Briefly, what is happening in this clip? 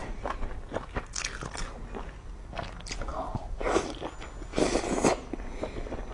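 Close-miked biting and chewing of large stuffed buns: a run of wet mouth clicks and smacks.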